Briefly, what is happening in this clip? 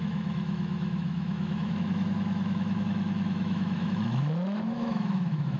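A car's engine exhaust idling with a steady note.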